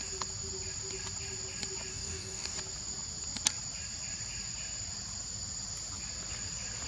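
Steady, high-pitched insect chorus, with a faint pulsing low hum that fades out a little before halfway and one sharp click about three and a half seconds in.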